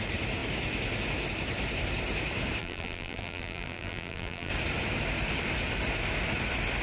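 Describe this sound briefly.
Steam locomotive and its train approaching on the main line, a low rumble that slowly grows louder as it comes closer.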